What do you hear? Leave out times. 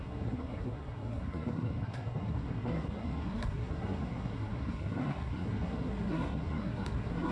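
A 205-series electric train running along the track, heard from inside its driving cab: a steady low rumble of wheels on rail, with irregular clicks and knocks from the wheels passing over the track.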